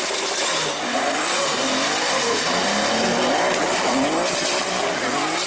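Drift car's engine revving hard, its pitch rising and falling repeatedly as the car slides sideways, with tyres skidding on wet asphalt.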